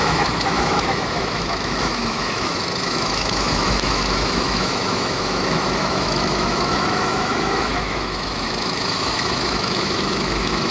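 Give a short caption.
Rental kart's 270 cc four-stroke single-cylinder Honda engine running under racing load, heard onboard.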